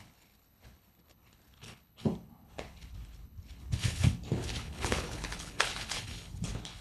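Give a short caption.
Clear plastic wrap crinkling as hands fold it around a slab of pastry dough and press the dough flat.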